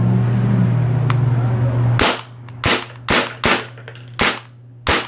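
CO2-powered MAC-11-style airsoft gun fired on semi-auto: seven sharp shots in just over three seconds, unevenly spaced, starting about two seconds in.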